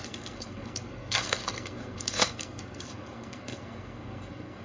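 Trading card pack wrapper being torn open and handled: two short crinkly rips, about a second and a half and two and a half seconds in, the second ending in a sharp snap.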